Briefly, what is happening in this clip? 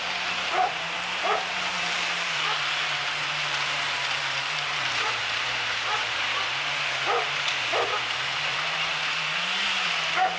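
Wood chipper engine running steadily, its pitch wavering a little.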